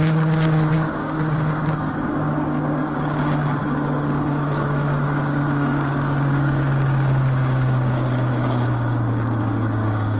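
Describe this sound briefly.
Yamaha FZ1's inline-four engine running steadily under way, its pitch slowly falling.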